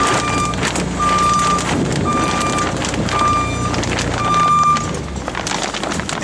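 Vehicle back-up alarm beeping steadily about once a second over a running engine. The beeps stop about four and a half seconds in and the engine runs on.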